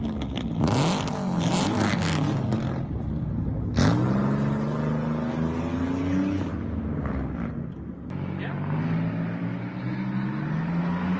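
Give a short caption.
Straight-piped 3.1-litre (3100) V6 of a 1995 Chevy Beretta Z26 revving hard several times, its pitch rising and falling with each rev.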